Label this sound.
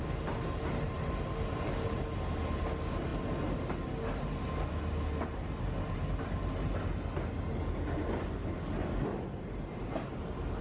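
freight train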